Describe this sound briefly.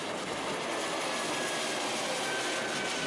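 Airbus A220-300 with its two Pratt & Whitney PW1500G geared turbofans at climb thrust, passing overhead just after takeoff. A steady loud rushing jet noise carries a faint high whine that slides slowly down in pitch as the jet climbs away.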